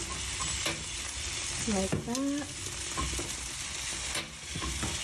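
Roasted pumpkin halves sizzling steadily on a hot parchment-lined baking tray, with a few sharp clicks and taps. The loudest tap comes about two seconds in, together with a brief sliding squeak.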